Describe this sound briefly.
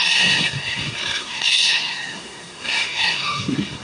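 A flock of birds calling.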